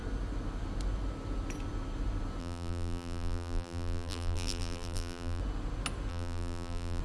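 Steady low hum of background machinery, with a few light clicks about four to five seconds in and once more near six seconds as a small engraving bit is handled and fitted into the collet of a tapered tool holder.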